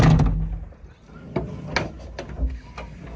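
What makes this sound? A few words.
cab door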